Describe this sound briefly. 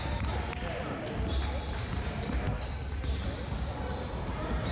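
Live basketball play on a hardwood court in a large, echoing hall: the ball bouncing as it is dribbled, amid players' indistinct shouts and calls.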